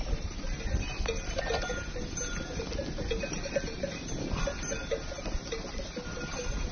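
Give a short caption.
Bells on grazing sheep ringing faintly and irregularly in small, scattered clinks.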